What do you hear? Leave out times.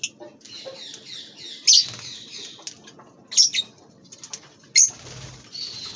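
Pet parrots, lovebirds and cockatiels, calling.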